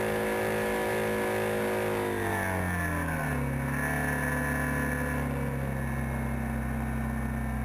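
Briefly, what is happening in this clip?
Hovercraft engine and fan running loud, heard from on board as the craft travels.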